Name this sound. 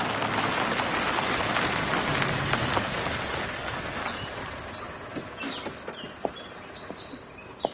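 birds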